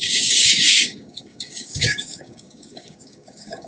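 Brief rustle of sublimation paper as a paper-wrapped skinny tumbler is handled, then one soft thump about two seconds in as it is laid into a foam-padded holder.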